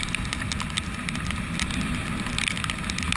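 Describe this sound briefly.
Motorcycle riding in rain: a steady low rumble of engine and wind noise, with irregular sharp crackling ticks of raindrops striking the camera.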